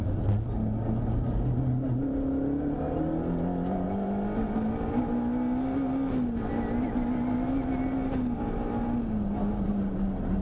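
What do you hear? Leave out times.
Peugeot 106 Rallye rally car's engine heard from inside the cabin, loud throughout as it is driven hard on a special stage. The revs climb and fall repeatedly with gear changes and lifts for corners.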